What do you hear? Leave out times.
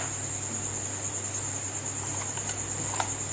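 Crisp fried pooris crackling and rustling as they are folded and cut into squares against a notched metal cutter on a wooden board.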